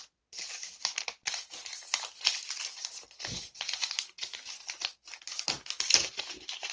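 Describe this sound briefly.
Origami paper rustling and crinkling as it is folded and creased by hand, in quick irregular bursts with a few brief pauses.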